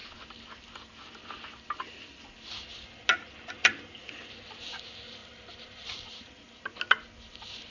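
Screwdriver snugging steel screws into a cast-iron Atlas 10F lathe saddle: scattered metal clicks and taps of the tip and tools on the casting, with the loudest knock near the end.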